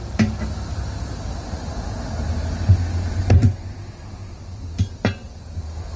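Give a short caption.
Steel tire irons clanking and scraping against a 19.5-inch steel truck wheel as the tire bead is pried over the rim by hand: irregular metal clinks and knocks.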